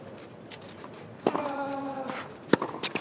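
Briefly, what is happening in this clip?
A clay-court tennis rally.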